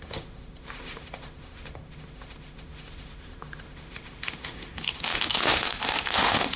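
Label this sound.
card pack wrapper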